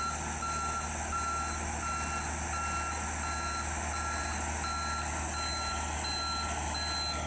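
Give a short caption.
Komatsu D31EX crawler dozer backing up.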